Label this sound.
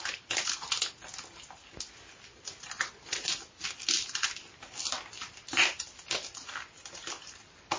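slime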